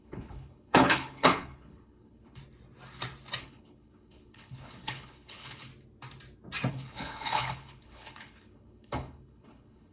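Tableware handled on a wooden table: a plate knocks down twice about a second in, then a pie server scrapes and cuts through a pie in its pan in several short bursts as a slice is lifted onto the plate, with a single click near the end.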